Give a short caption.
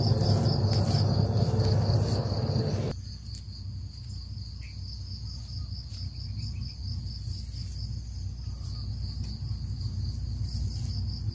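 Insects chirring in a steady, pulsing high drone over a constant low hum, with scattered faint clicks.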